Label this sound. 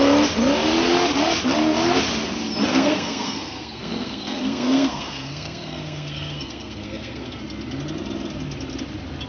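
race buggy engine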